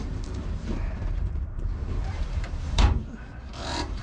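Low rumble of a phone microphone being handled, with one sharp knock about three seconds in: the diamond-plate aluminum door of a boat's seat storage box being shut.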